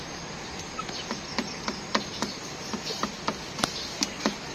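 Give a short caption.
A barred hen pecking feed off a wooden board.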